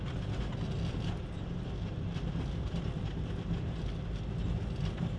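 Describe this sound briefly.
Rans S-6 light aircraft's engine and propeller running at low power while taxiing, heard from inside the cockpit.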